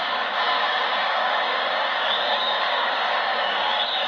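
Large theatre audience laughing and applauding steadily, with a short whistle a little past halfway through.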